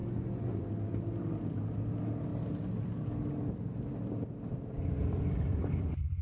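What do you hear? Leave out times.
Motorboat engines running at speed.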